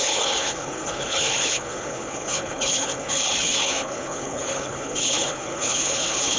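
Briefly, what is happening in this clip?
Turning tool cutting a spinning Iroko spindle on a wood lathe: a scraping hiss in short strokes that stop and start.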